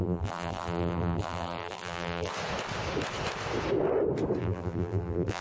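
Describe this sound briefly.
Glock pistol shots fired in quick strings throughout.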